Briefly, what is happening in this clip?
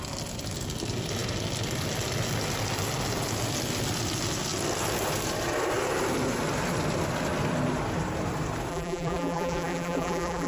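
Ryko SoftGloss MAXX 3 touch-free car wash spraying the car with coloured foam, heard from inside the cabin.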